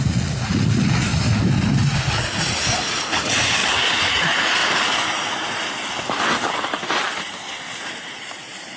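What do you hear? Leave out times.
Hiss and scrape of a board sliding down packed snow.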